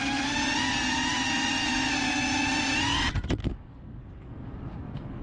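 GEPRC Cinelog 35 FPV drone's motors and propellers whining at a steady pitch, then cutting off abruptly with a few stuttering spurts about three and a half seconds in as the motors stop.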